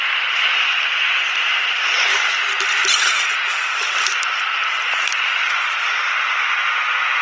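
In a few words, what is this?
snowmobile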